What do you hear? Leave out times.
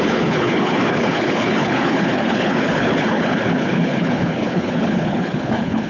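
Electric-hauled passenger train rolling past, its coaches' wheels running on the rails in a steady rushing clatter.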